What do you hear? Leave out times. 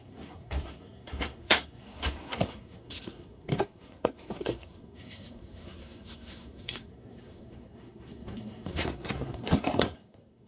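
Clear disposable plastic gloves being pulled on and handled close to the microphone.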